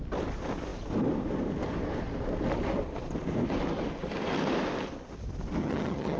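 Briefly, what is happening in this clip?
Wind rushing over the microphone of a camera carried by a snowboarder riding down a groomed run, mixed with the board's edges hissing and scraping over the snow.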